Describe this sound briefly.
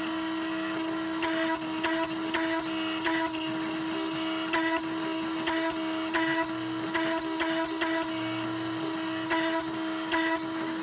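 Gravograph M20 IQ engraving machine running a diamond-tipped rotary burnishing tool on a stainless steel tag.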